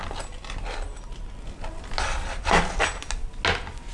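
Several sharp knocks and scrapes of a large, broad-bladed kitchen knife working at a singed pork leg's hoof on a plastic chopping board, as the hoof is pried off.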